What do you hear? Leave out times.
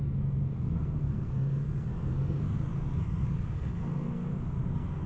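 High-performance car engine on a track run.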